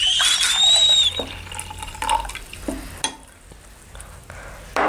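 Tea poured from a glass into a stainless-steel cocktail shaker tin, the pour rising in pitch as the tin fills. A few light knocks follow, the loudest near the end.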